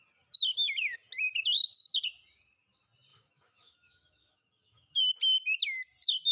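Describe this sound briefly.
Oriental magpie-robin (kacer) singing in short phrases of clear whistled notes that sweep up and down.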